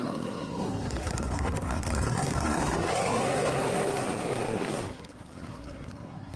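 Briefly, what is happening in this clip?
Drag-racing boat engines run at full throttle, their pitch climbing as the boats accelerate down the course, over several back-to-back takes.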